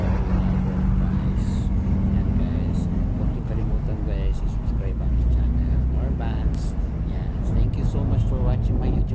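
Steady low rumble and hum of a car driving along a street, recorded from the moving vehicle, with indistinct voices talking over it.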